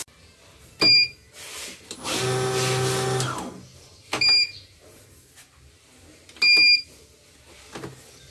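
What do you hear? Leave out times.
A CNY portable computerized embroidery machine: three short beeps and two brief motor whirs early on.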